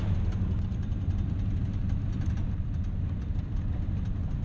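Pickup truck driving on a gravel road, heard from inside the cab: a steady low engine drone with tyre and road noise and faint scattered ticks of gravel.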